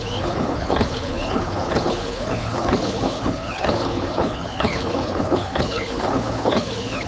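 Car windshield wipers sweeping across the glass, knocking about once a second with short squeaks of rubber on glass, over a steady low hum.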